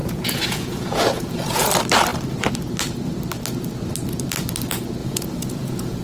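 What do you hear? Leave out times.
Freshly microwaved pork rinds (bacon curls) crackling and popping as they cool.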